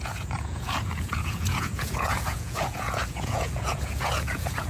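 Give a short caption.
Two American bully dogs play-wrestling, making a steady run of short, irregular dog noises.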